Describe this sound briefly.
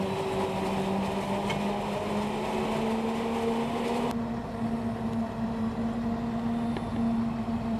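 Claas Axion 930 tractor's diesel engine running steadily, heard from inside the cab, its pitch drifting slowly up and down with engine speed.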